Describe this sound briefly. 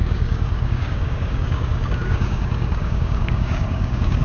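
Farm tractor engines running close by, a steady low rumble.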